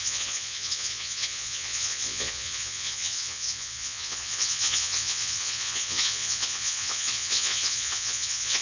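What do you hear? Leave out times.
Pork tocino sizzling in hot oil in a cast-iron skillet: a steady hiss full of small pops and crackles. A spatula stirs and turns the pieces now and then.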